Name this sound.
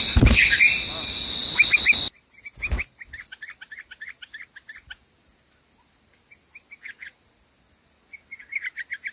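bulbul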